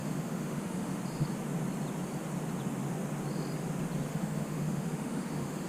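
Crickets chirping in short, high, repeated pulses over a steady outdoor hiss, with one soft tap about a second in.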